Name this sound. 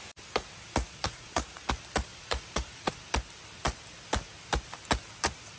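knocking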